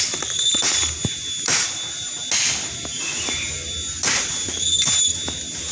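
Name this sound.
branches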